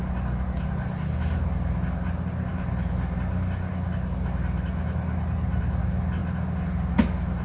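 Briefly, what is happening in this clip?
Steady low hum.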